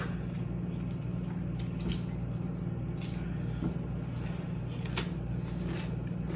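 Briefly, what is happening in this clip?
Close-miked mukbang eating sounds.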